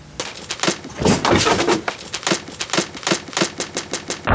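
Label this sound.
knocks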